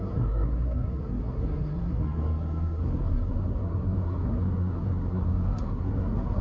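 Rotax 912 engine of a Grob G109B motorglider running steadily at low power, a continuous drone heard from inside the closed cockpit while the aircraft rolls along the runway.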